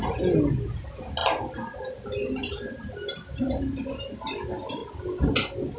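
Knife and fork clinking and scraping against a plate while cutting a pork chop: scattered light clinks, the sharpest one a little before the end.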